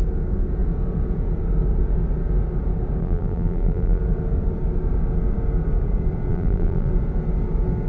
Le Port, Le Havre, France - The enormous lock
The François Premier bridge is an enormous lock. The moving part weights 3300 tons. Here during the recording, a gigantic boat is passing by, the lock is open. It's the Grande Anversa from Grimaldi Lines, which weights 38.000 tons.